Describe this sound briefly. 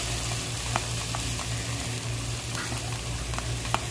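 Water-soaked wheat semolina sizzling as it goes into hot fat in a non-stick frying pan, a steady frying hiss.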